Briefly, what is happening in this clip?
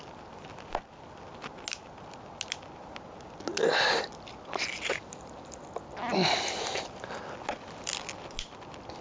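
Morakniv Robust knife blade stabbing and prying into a dry wooden board: a series of sharp separate knocks.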